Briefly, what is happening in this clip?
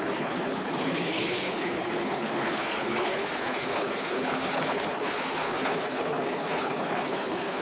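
Monster truck's supercharged V8 engine revving loudly, its pitch climbing and falling in repeated surges as it drives.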